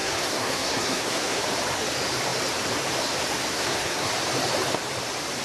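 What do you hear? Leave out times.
Shallow rocky stream rushing steadily.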